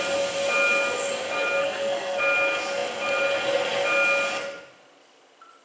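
Soundtrack of a film crowd scene played over the lecture room's speakers: a dense, loud din with a short high tone repeating about every half second. It cuts off suddenly about four and a half seconds in, when the clip is stopped, leaving only faint room hum.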